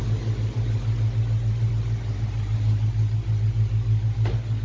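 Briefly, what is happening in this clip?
2008 Dodge Charger R/T's 5.7 Hemi V8 running at a steady idle, loud and even, just after a head gasket and head bolt job.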